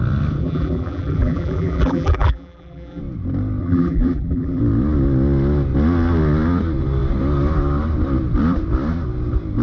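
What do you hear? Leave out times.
Dirt bike engine revving up and down as the bike is ridden hard along a rough trail, its pitch rising and falling with the throttle.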